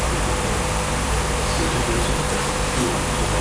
quiet interior station platform
atmos, atmosphere, field-recording, light-rail, metro, quiet, station, suburban, subway, train, train-station, travel, travelling, tube, underground